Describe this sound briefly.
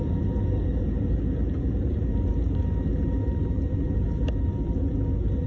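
Airliner cabin during the takeoff roll and lift-off: a loud, steady rumble of the engines at takeoff power and the wheels on the runway, with a thin steady whine over it.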